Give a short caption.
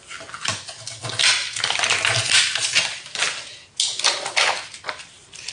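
Paper and card rustling and scraping as a sheet of stick-on rhinestones is handled and pulled from its card packaging, in irregular short bursts.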